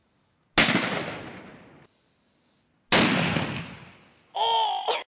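Two firecrackers exploding about two and a half seconds apart, each a sharp bang that rings out and fades over about a second. A short high shout follows near the end and cuts off suddenly.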